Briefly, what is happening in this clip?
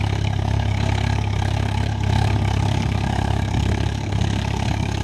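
Swaraj 855 FE tractor's three-cylinder diesel engine running steadily under load, pulling a rotavator through the soil, and growing slowly louder as the tractor comes closer.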